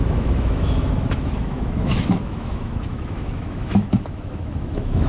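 Steady rumble of road traffic going by, with a few sharp knocks and clicks; the loudest pair comes about four seconds in.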